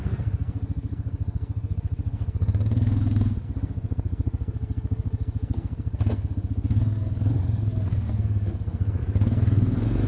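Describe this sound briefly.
ATV engine running as the quad is ridden along a rough trail, rising in pitch and loudness in several swells of throttle.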